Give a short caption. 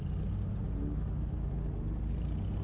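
Airboat engine and propeller running under way, a loud continuous drone. Its pitch rises and falls through the first part.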